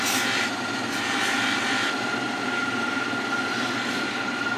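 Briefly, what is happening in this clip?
Small electric polishing motor running steadily with a constant high whine, used on a stainless steel watch case.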